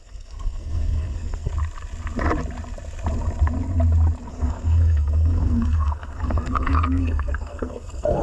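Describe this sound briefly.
Underwater water noise as a diver swims over a reef: a steady low rumble of moving water with scattered knocks and clicks.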